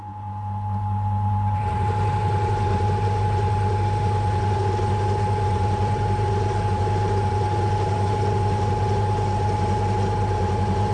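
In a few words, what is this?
drill press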